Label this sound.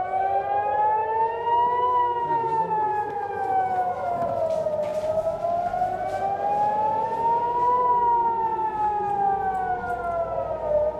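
air-raid siren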